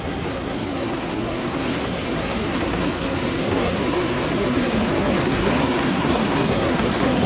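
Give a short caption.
Avro Lancaster's Rolls-Royce Merlin V12 piston engines running with propellers turning, a steady loud drone.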